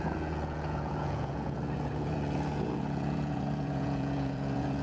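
Demolition derby car engines running under load, a steady engine drone held at high revs as the cars push against each other.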